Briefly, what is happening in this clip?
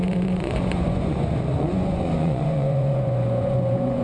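Onboard sound of a Subaru's flat-four engine at full throttle on a race track, with wind and tyre noise.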